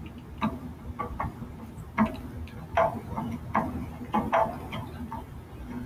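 A clock ticking faintly, a tick roughly every three-quarters of a second.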